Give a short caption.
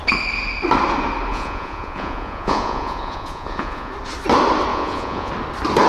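Tennis rally on an indoor hard court: a string of sharp ball strikes from rackets and bounces on the court, each echoing in the large hall.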